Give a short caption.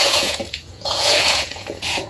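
Hands mixing spice-coated radish sticks in a steel bowl.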